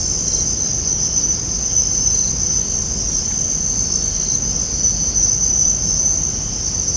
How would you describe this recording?
Insects sound, Early in the mountains, Zoom H2n MS+XY